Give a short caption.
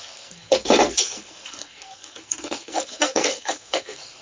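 Objects being handled: irregular knocks and clinks.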